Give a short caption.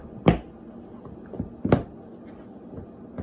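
A dog shaking and flinging a shoe in her mouth, the shoe slapping and knocking irregularly on a hard tiled floor, with scuffling from her feet.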